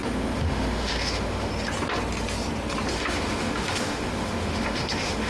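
Pages of a photobook being turned by hand: scattered light paper rustles and taps, with one sharper tap a little after one and a half seconds in, over a low steady hum.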